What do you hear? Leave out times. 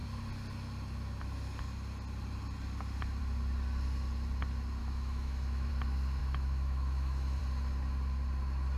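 Sportfishing boat underway, its engine running with a steady low drone over the rush of water along the hull, with a few faint clicks.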